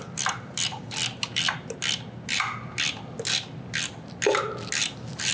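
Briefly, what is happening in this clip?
Hand ratchet wrench clicking.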